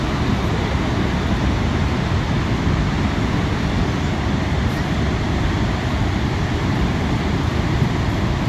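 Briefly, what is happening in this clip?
Steady, deep rushing of Niagara's Horseshoe Falls, a huge volume of water plunging over the brink into the mist below.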